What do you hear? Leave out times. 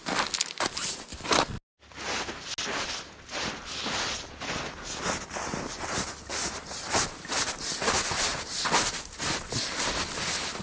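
Footsteps crunching downhill on crusted snow and frozen gravel, steady one after another.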